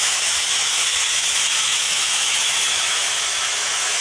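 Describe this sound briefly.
Union Pacific Big Boy 4014, a 4-8-8-4 articulated steam locomotive, venting steam low beside its front cylinders.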